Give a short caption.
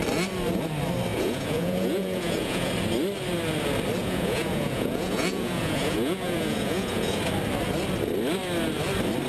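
A row of 85cc two-stroke motocross bikes revving at the starting gate, many engines rising and falling in pitch over and over and overlapping.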